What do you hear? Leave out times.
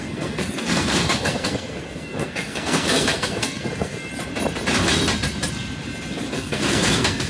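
Empty articulated double-stack well cars of a freight train rolling past at reduced speed.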